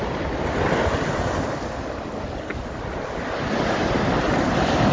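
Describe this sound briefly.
Small sea waves breaking and washing up a coarse sand and gravel beach, with wind buffeting the microphone.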